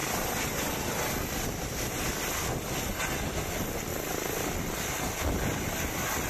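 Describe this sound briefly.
Airbus H135 helicopter's turbine engines and main rotor running on the ground with a steady high whine.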